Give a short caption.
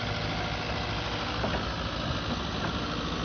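2019 JCB 85Z-1 midi excavator's diesel engine running steadily while the boom and bucket are worked.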